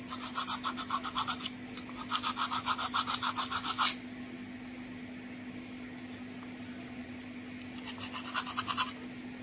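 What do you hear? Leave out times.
Sandpaper rubbed back and forth by hand on the stainless-steel ends of SBM-20 Geiger-Müller tubes, cleaning the metal to a shine before soldering, in several short bouts of quick strokes with pauses between. A steady low hum runs underneath.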